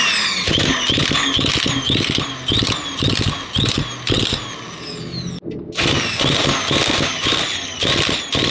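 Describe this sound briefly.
Electric rug-tufting gun punching yarn through the backing cloth: a fast mechanical clatter with a high squeal.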